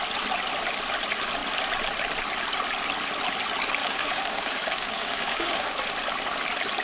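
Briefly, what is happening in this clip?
Homemade tabletop rain fountain running: thin streams of water falling from its top ledge onto ribbed cement steps and into the basin, with a steady trickling splash and small droplet ticks.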